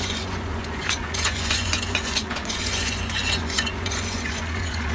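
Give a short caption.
Steel bricklaying trowels scraping through wet mortar and clinking against clay bricks, with many short scrapes and taps as mortar is spread and bricks are set and tapped down.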